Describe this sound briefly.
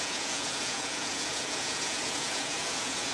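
AH-64D Apache attack helicopters' turboshaft engines running on the ground: a steady, loud rushing hiss with no break.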